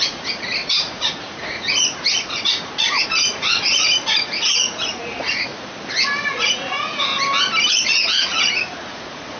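Little corella calling: a rapid run of short, high squawks and chirps, then a longer stretch of warbling chatter with rising and falling pitch a little past the middle, easing off near the end.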